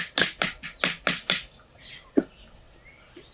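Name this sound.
hammer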